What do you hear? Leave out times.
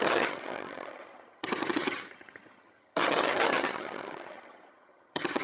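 A 42-shot, 1.2-inch consumer fireworks cake firing its Nishiki willow shells one after another.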